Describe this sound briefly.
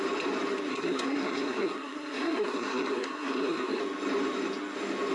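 Warco WM180 mini lathe running with a steady motor and gear whine while a CCGT carbide insert turns an aluminium workpiece.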